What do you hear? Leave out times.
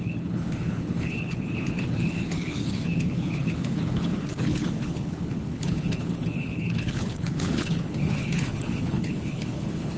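Truck engine running steadily at cruising speed, heard from inside the cab, with a constant low drone, road noise and a few short knocks and rattles.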